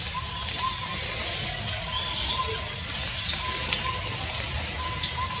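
Forest ambience with birds calling: a short piping note repeating about twice a second and a higher chirping call around the middle, over a steady low rumble.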